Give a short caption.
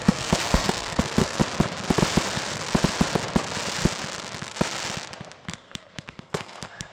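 Fireworks display.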